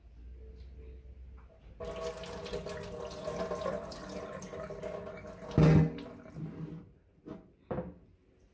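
Water running from a kitchen tap into a steel bowl of moong dal and rice being rinsed at the sink, then a single loud knock about five and a half seconds in, followed by a few short splashes.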